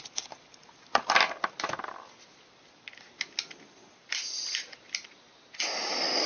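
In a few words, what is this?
gas torch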